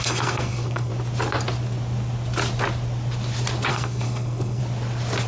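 Scattered light clicks and rustles, a quick cluster at the start and a few single ones after, over a steady low electrical hum.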